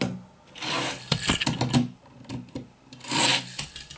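Die-cast toy cars rolling down a plastic Hot Wheels track with a clattering rattle and sharp clicks, in two runs about two seconds apart.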